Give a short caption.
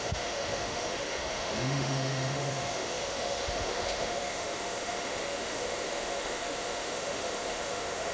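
Steady whooshing of an electric fan-type blower running without change.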